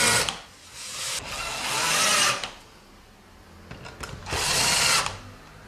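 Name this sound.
cordless drill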